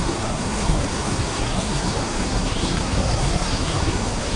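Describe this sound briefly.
Steady rain hiss with faint, high bird chirps over it.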